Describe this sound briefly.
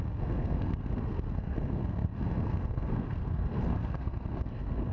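Steady low rumble of wind buffeting the microphone of a camera mounted on a road bicycle in motion, mixed with road noise.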